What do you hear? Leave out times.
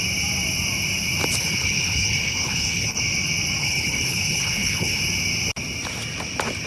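Steady night chorus of insects, a continuous high trill in two pitches.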